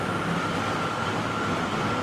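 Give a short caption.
Running pyrolysis plant machinery: a steady, loud industrial drone and hiss with a constant high whine through it.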